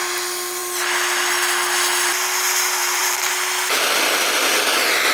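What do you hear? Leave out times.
Propane hand torch lit after a cluster of sharp clicks and pops.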